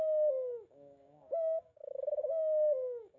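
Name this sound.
dove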